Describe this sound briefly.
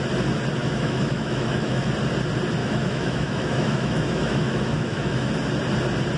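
Valley Metro light rail train running, heard from inside the car: a steady rolling noise from the wheels and track.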